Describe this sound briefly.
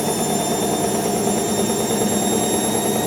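Indesit IWC6165 washing machine spinning.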